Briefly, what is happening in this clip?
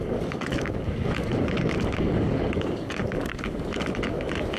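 Mountain bike riding fast down a dirt trail.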